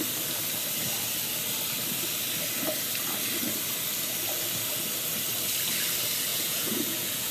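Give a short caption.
Bathroom sink tap running steadily as face cleanser is rinsed off.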